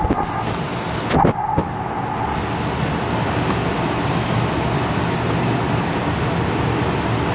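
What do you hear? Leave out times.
Knocks of a wooden box with a plexiglass front being handled and set down.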